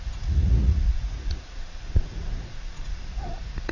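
A few faint computer mouse clicks, with one sharper click about two seconds in.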